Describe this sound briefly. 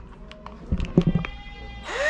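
Cordless drill/driver running in several bursts while driving a screw through a hole drilled in a dive mask.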